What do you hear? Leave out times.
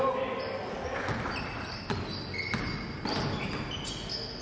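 Basketball game sounds in a gymnasium: a basketball bouncing on the hardwood floor amid players' shouts and calls, echoing in the large hall.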